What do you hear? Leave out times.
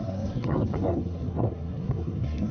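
An old sedan's engine revving up and down repeatedly as the car is slid around tyre markers, with its tyres skidding on the tarmac.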